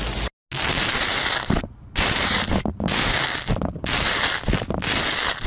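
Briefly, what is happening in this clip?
Slime being worked by hand: soft crackly squishing as foamy green slime is kneaded.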